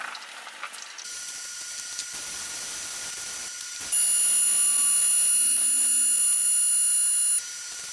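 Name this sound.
spray gun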